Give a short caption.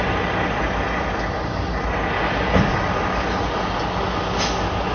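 Diesel truck engines idling, a steady low running sound.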